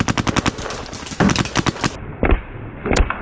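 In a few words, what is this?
paintball marker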